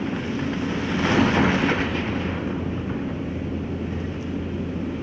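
A large engine running steadily with a low humming rumble, swelling for about a second roughly a second in.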